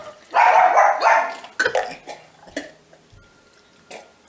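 A person's loud gagging outburst of disgust about half a second in, after chewing a foul-flavoured Bean Boozle jelly bean, followed by a few quieter short sounds.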